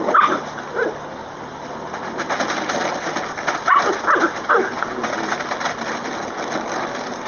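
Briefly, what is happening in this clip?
Drentsche Patrijshond puppies yipping and barking at play.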